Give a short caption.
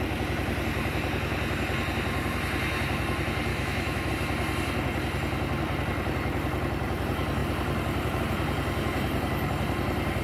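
Jet engines of an Airbus A320-family airliner running at taxi power: a steady, loud low rumble with a higher whine on top.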